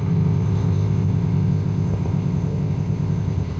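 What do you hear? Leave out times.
Fishing boat's engine running steadily: a deep, even hum that dips slightly in level a few times.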